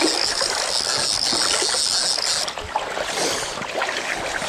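River current gurgling and splashing close by, with many small irregular splashes. A steady high hiss lies over it and drops out for about two seconds in the middle.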